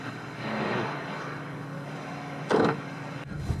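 A quiet outdoor background, then near the end a single loud slam of a car body panel being shut.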